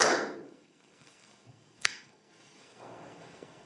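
A sudden sharp swish about a quarter second in that fades over half a second, then a single short click about two seconds in.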